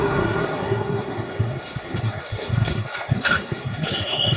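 Steady outdoor traffic noise, then a wood fire burning in a metal can with a low fluttering and a few sharp crackles.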